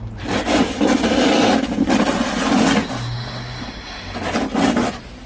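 Snow shovel scraping over packed snow and pavement in several pushes, each lasting up to about a second, with a short pause in the middle.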